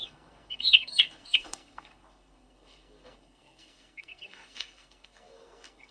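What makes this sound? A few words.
chicken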